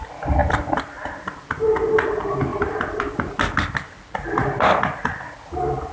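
Fingers pressing and patting the top layer of a stuffed aloo paratha down onto the worktop: faint, irregular soft taps and clicks, with one sharper tap about four and a half seconds in.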